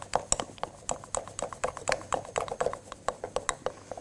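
A metal spoon stirring half-melted white chocolate in a glass measuring jug, knocking and scraping against the glass in rapid, irregular clicks several times a second.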